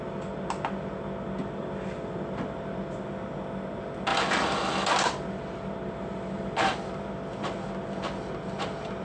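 Epson L4160 ink-tank printer working through a mechanical cycle: a steady hum with scattered clicks. A louder rasping whirr of the mechanism comes about four seconds in, and a shorter one comes about a second and a half later.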